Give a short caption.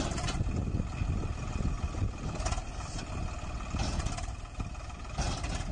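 Swaraj 744 FE tractor's three-cylinder diesel engine running steadily at low speed while it pulls a raised tipping trolley.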